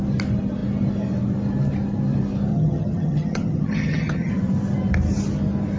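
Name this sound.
skin pinching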